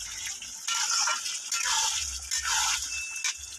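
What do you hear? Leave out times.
Flat spatula stirring and scraping chicken curry around a metal kadai.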